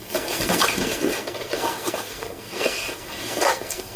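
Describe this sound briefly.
A small cardboard box and its paper packaging handled and worked open by hand: irregular rustling, scraping and sharp little clicks and crinkles.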